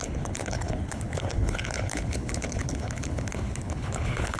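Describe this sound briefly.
Sulphur-crested cockatoos cracking sunflower seeds and rummaging with their beaks through a tub of seed mix close by: a dense, continuous crackle of small clicks and husk crunches.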